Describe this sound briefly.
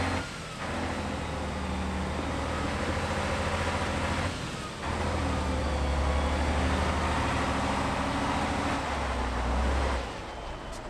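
Diesel engine of a Tatra 8x8 trial truck working under load as it crawls through deep mud.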